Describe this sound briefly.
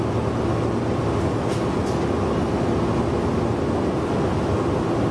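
Meitetsu 6800 series electric train running, heard from on board: a steady hum and rumble of motors and wheels on rail.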